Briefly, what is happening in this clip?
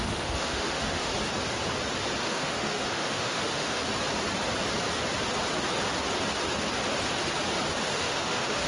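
Steady rain falling, an even hiss with no breaks.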